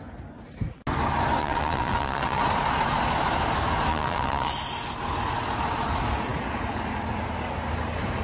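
Fire engine's diesel engine running close by, starting abruptly about a second in, with a short burst of air hiss about four and a half seconds in.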